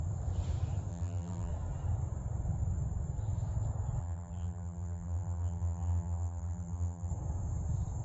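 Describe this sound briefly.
Insects trilling steadily in a high, unbroken chorus over a low, steady rumble.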